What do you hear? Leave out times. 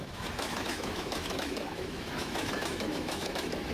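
Freight train of loaded grain hopper wagons rolling past close by, steel wheels clattering and clicking on the rails in a loud, steady rumble.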